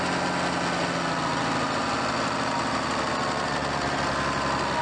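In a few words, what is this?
diesel engine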